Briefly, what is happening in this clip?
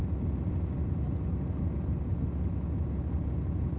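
Cummins ISL9 diesel engine of a NABI 40-SFW transit bus running under way, heard from the rear of the bus cabin as a steady low drone.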